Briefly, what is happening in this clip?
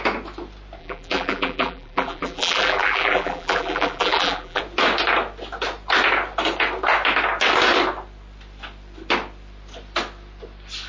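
Table football in play: quick, irregular knocks and clacks as the ball is struck by the figures on the rods and bangs against the table, coming in flurries with short pauses between them.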